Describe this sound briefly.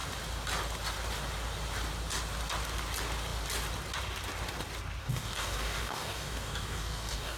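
Concrete pump running with a steady low engine hum while wet concrete is pumped out of the hose and spread, with irregular sharp clicks and knocks throughout.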